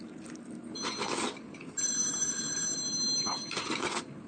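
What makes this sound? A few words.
pouring water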